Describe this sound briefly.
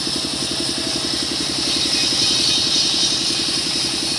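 Vertical band saw running steadily while ripping mahogany planks.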